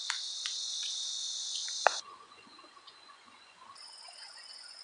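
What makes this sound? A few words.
insects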